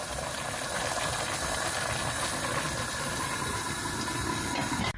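Covered aluminium pot of rice cooking in water on a gas stove, with a steady hiss of steam. A couple of short knocks sound about four and a half seconds in, then the hiss cuts off suddenly.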